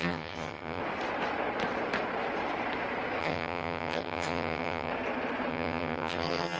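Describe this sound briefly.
Heavy trucks on the road: loud, noisy vehicle sound with scattered sharp clicks.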